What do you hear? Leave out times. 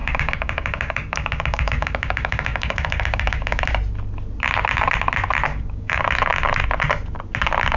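Typing on a lubed mechanical keyboard: an OwLabs Jelly Epoch with an aluminium plate, full foam, broken-in Hyperglide MX Black linear switches and MT3 PBT keycaps.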